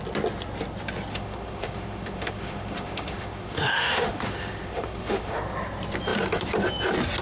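Plastic cooling-fan shroud assembly of a Chevy Cruze being worked into the engine bay by hand: scattered clicks and knocks of plastic against hoses and brackets, with a louder scrape about three and a half seconds in and a quicker run of clicks near the end.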